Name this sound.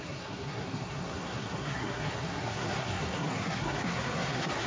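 stream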